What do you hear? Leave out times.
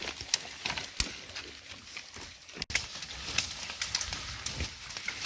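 Irregular sharp cracks of dry twigs and branches snapping, with rustling of leaves and brush in between.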